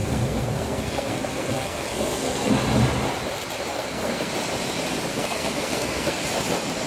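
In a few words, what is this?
thunder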